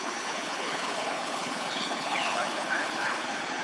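Steady outdoor background noise with a few faint, short high chirps scattered through it.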